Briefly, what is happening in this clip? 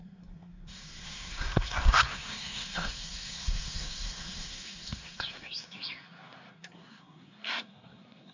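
Motorcycle engine idling with a steady low hum.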